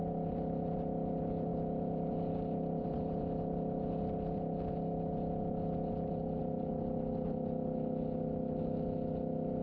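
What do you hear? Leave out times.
Motorcycle engine running steadily at cruising speed while riding.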